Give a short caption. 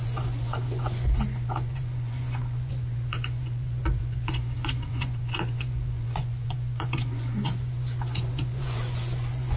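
Small, irregular clicks and taps of a precision screwdriver working the tiny screws out of a smartphone's internal frame, over a steady low hum.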